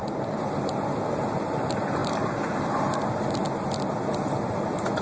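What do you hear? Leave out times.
Steady road and engine noise of a tractor-trailer cruising on the highway, heard from inside the cab, with scattered light clicks and rattles at irregular intervals.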